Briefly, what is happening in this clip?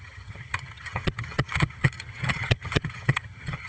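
Skis scraping and clattering over hard snow on a steep descent.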